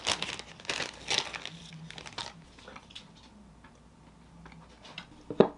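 Plastic packaging crinkling as it is handled for about three seconds, followed by scattered small clicks and one sharp crunch about five seconds in.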